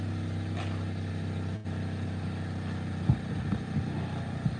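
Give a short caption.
Bench grinder running with a steady low motor hum, sandpaper fitted to its shaft in place of a grinding wheel.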